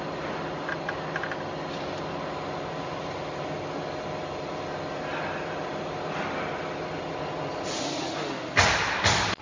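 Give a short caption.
Laser marking machine running with a steady electric hum carrying several fixed tones.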